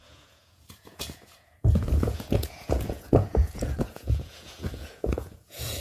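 Near quiet for about two seconds, then a fast, irregular run of soft thumps and fabric rustles: plush hand puppets being bashed together and against a carpeted floor in a mock fight.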